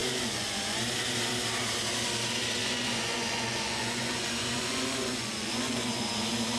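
7-inch FPV quadcopter hovering on 3D-printed OCTOblade propeller hubs, each carrying six DalProp Fold 2 folding blades set in two groups of three. A steady hum of motors and propellers with a hiss of moving air, the motor pitches wavering slightly.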